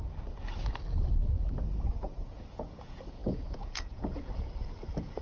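Small clicks and ticks from a baitcasting reel being handled in a kayak, over a low rumble of wind on the microphone. One sharp click about four seconds in.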